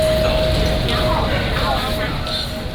Seyseykedan No Sikoki No Pongso No Tao, Taiwan - In the airport lobby
In the airport lobby
Taitung County, Lanyu Township, Lanyu Airport (KYD)